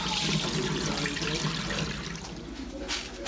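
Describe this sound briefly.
Glutinous sticky rice being rinsed in a plastic bowl at a kitchen sink.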